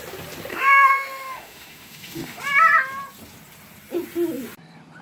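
A cat meowing loudly twice, two long drawn-out cries about two seconds apart, while being rinsed under a handheld shower with water spraying steadily.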